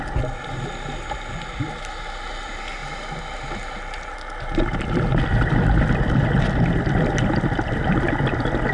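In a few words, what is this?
diver's bubbles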